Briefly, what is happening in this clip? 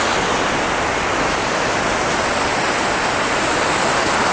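Ocean surf breaking and washing up a sandy beach: a steady rush that swells and eases, with wind buffeting the microphone.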